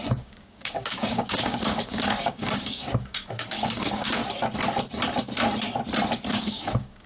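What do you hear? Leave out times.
Useless-machine box: metal toggle switches clicking as they are flipped, and the box's small motor-driven arm and lid clacking as they push the switches back. A fast string of sharp clicks with brief pauses.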